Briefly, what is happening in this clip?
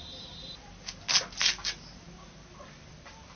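Chunks of elephant foot yam being cut on a bonti blade and dropping onto a woven bamboo mat: a series of short, sharp taps in small clusters.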